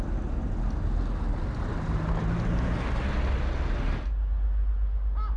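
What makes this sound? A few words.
street ambience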